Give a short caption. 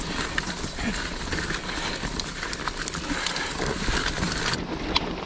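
Mountain bike ridden along a wet dirt singletrack, heard from a camera on the rider: a steady rush of tyre and wind noise with frequent clicks and rattles from the bike.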